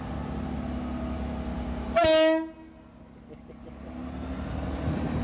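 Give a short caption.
Class 166 diesel multiple unit departing.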